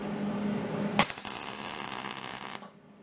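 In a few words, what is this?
welder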